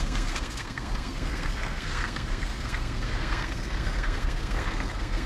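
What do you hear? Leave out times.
Bicycle tyres rolling over a snow-covered wooden footbridge deck: a steady low rumbling noise scattered with many small crunches and clicks.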